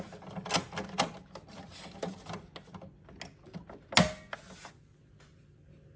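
Plastic ink cartridge being pushed into the carriage of an HP DeskJet 2700e printer: small clicks and scrapes of plastic on plastic, then one loud snap about three and a half seconds in as the cartridge locks into its slot.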